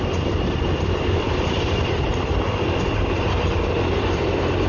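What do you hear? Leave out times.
Motor scooter riding along a road, recorded from on the bike: a steady rush of wind and road noise over the engine's low hum, with a thin steady high whine above it.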